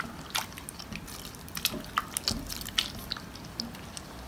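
Thick glue slime being stirred with a utensil in a glass bowl, making irregular wet squelches and small sticky pops.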